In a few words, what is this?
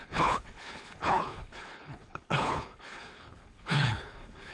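breathing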